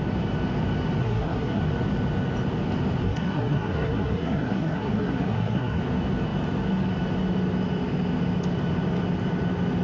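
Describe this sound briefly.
Cabin noise of a Boeing 737-800 with CFM56 jet engines: a steady engine whine with high fan tones on final approach.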